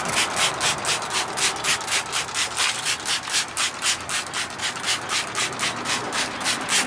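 Hand spray bottle squirting water onto a tire sidewall, pumped rapidly in quick hissing squirts, about five a second, to wet the tire before cleaning.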